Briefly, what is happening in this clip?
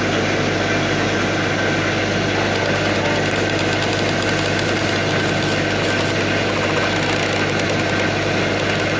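Red Sea Max 130D reef aquarium's built-in pumps and equipment running: a steady low hum under an even hiss of moving water.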